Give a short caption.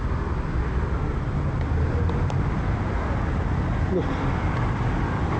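Steady low rumbling background noise.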